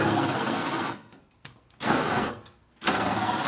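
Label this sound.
power drill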